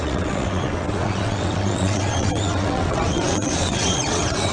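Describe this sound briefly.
Indistinct voices of people in a large concourse over a steady low mechanical hum from a moving escalator.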